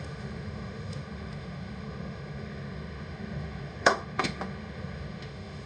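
Cauliflower florets and par-cooked potatoes being added to a pan of masala. About three and a half seconds in there are two sharp knocks of a utensil or bowl against the pan, over a steady low hum.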